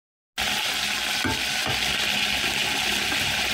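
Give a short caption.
Chunks of meat sizzling faintly as they brown in the inner pot of an electric pressure cooker on its sauté setting.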